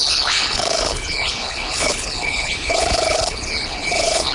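Male satin bowerbird giving a series of short buzzing, churring calls, about four in all, the longest and loudest about three seconds in.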